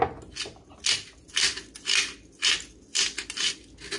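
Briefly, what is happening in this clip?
Kitchen utensils and containers being handled while seasonings go into a sauce. Faint light ticks come first.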